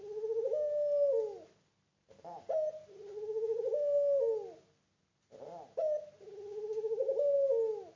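A young Barbary dove (puter pelung) cooing: three long, drawn-out coos of about two seconds each, wavering in pitch, with short breaks between them and a few short notes near the end.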